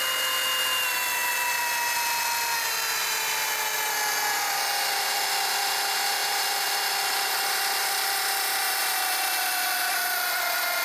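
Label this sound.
cordless drill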